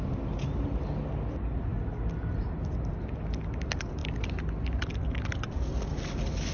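Steady low outdoor rumble, with a run of dry crackling clicks in the middle. Near the end comes a dense, dry rustling scratch: a small poodle kicking up dry fallen leaves and soil with its paws.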